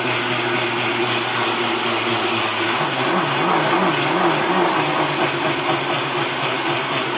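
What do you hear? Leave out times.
Small household blender grinding coarse salt with citric acid into fine lemon salt: a loud, steady motor whir whose pitch shifts a few times as the load changes.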